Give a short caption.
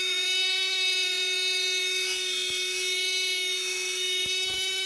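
Hand-held trim router running at full speed while cutting circular driver holes in a plywood baffle on a circle-cutting jig. It gives a steady high whine over rough cutting noise.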